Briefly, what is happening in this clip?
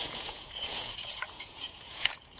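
Dry grass stalks and twigs crackling and rustling as someone pushes through brush, with a few sharp clicks.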